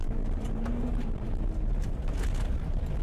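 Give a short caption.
Engine of a Formula 1000 Nissan Micra rally car being driven hard, heard from inside the stripped-out cabin, its note rising and falling through the corners.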